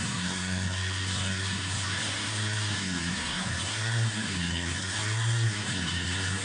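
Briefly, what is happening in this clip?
2014 Mitsubishi Triton's 2.5-litre four-cylinder turbo diesel revving in Park.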